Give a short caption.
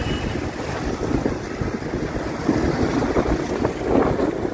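Wind rushing over the microphone of a moving two-wheeler, mixed with engine and road noise from the surrounding traffic.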